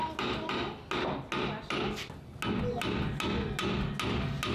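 Hammer blows on steel on the underside of a Toyota Tacoma pickup, a steady run of sharp strikes about two or three a second, knocking a part that "just needs spread a little bit" back into shape.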